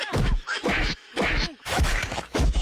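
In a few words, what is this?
stick whack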